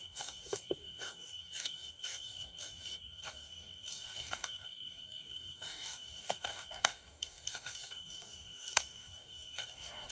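Machete blade chopping and scraping into dry soil while digging a planting hole: a series of short sharp knocks, the strongest about half a second in and again around six and a half and eight and a half seconds in. Behind it, a steady high chirring of insects.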